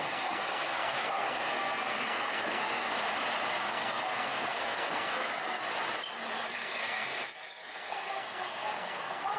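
KTR 700-series diesel railcar pulling in slowly, its engine and wheels making a steady rumble. Short, high brake squeals come in the second half as it draws to a stop.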